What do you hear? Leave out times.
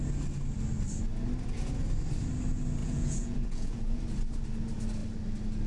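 Scania K114 coach's 11-litre six-cylinder diesel engine, heard from inside the bus while under way, its pitch rising and falling several times as it pulls through the gears.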